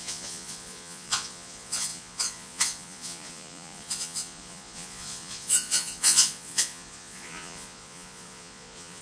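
Okonomiyaki sizzling steadily on a hot teppanyaki iron griddle. Sharp metal clinks of a spatula on the griddle come singly and in small clusters, busiest about five and a half to six and a half seconds in.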